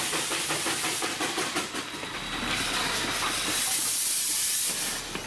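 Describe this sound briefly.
Steam locomotive running past with its passenger train.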